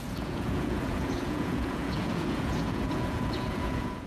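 Steady low rumble of city street traffic, with a faint thin steady tone above it.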